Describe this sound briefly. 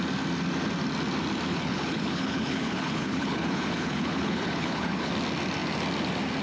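Caterpillar Challenger rubber-tracked tractor's diesel engine running steadily and loudly under load while pulling a plough, with a thin steady high whine above the engine note.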